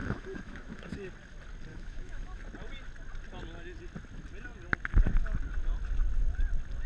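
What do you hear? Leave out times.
Thumps of bare feet on an inflatable water-park mat close to the camera, three sharp ones, with short high calls in the distance in between.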